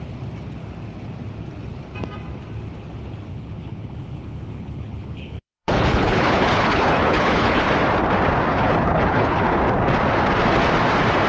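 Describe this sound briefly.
Water from a burst water main running across a street, a steady wash of sound.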